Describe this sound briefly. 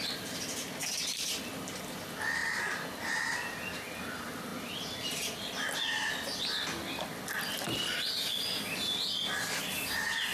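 Eating by hand from a steel plate: fingers mixing and squishing rice with mashed hilsa fish, with chewing and small clicks throughout. In the background a bird calls in short notes, often two at a time, again and again.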